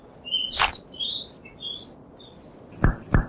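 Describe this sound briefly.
Birds chirping.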